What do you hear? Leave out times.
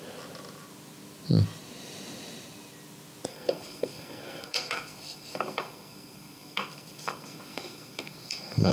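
Handling of a borescope inspection camera.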